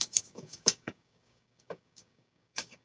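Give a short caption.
Fingers tapping, scratching and sliding over a shrink-wrapped cardboard box, its plastic film crinkling.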